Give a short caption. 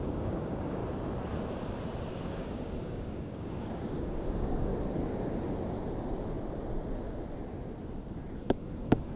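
Ocean surf washing on a sandy beach, with wind noise.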